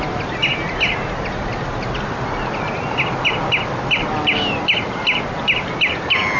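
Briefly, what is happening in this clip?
Small birds chirping.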